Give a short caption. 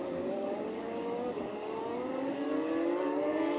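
Moto2 race bikes with three-cylinder Triumph 765 engines accelerating hard down the straight, their engine pitch climbing steadily.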